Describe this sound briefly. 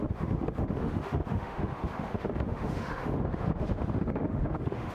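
Strong wind buffeting the microphone: a loud, unbroken rumbling rush.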